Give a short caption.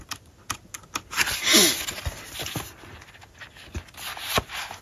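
Pages of a thick book being turned and handled: quiet paper rustles and light ticks.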